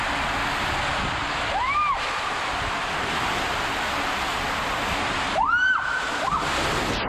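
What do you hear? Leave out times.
Inflatable tube sliding fast down an enclosed tube waterslide: a steady rush and rumble of water.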